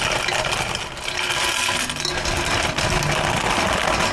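Crisp fried besan sev being crushed by hand in a stainless steel bowl: a dense, continuous crackling and crunching of many thin strands snapping. The sharp crunch is the sign that the sev is fried properly crisp.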